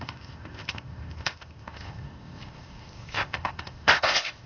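Sharp hard-plastic clicks from pool cleaner parts being handled, a hubcap pried with a screwdriver and parts set down. A few single clicks come first, then a louder run of clicks and clatter near the end.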